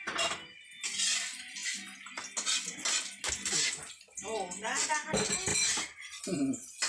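A metal spatula clanking and scraping in a frying pan as food is stirred, amid repeated sharp clinks of dishes and utensils.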